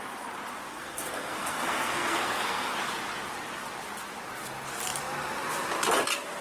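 Steady road-traffic noise that swells and fades over a few seconds, with a short loud clatter about five and a half seconds in.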